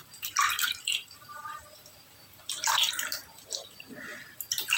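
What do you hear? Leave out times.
Hands rubbing together and sloshing in a shallow plastic basin of water, washing off a dried homemade skin-cream mask.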